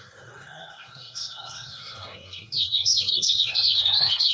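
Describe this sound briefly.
Lemon-bellied white-eye (kecial kuning) singing.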